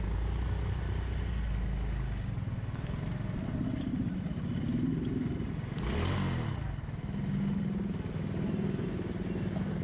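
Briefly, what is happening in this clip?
Busy city street traffic with motorcycle engines running.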